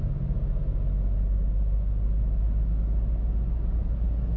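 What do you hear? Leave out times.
Mitsubishi Space Star's 1.2 MIVEC three-cylinder petrol engine and tyre noise heard from inside the cabin while driving, a steady low drone.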